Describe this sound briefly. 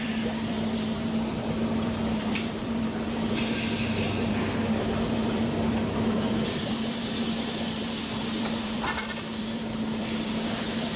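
Paper-pulp moulding production line running.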